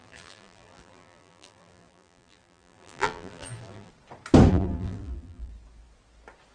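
A door being opened: a latch clicks about two and a half seconds in, and a second later the door bangs loudly, ringing on with a long dying echo. Another knock follows near the end.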